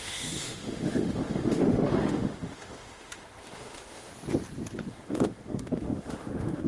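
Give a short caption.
Wind buffeting the microphone in gusts, with a few short crunches.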